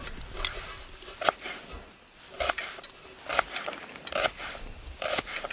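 Kitchen knife slicing through a red onion and tapping onto a wooden cutting board, one crisp cut about every second.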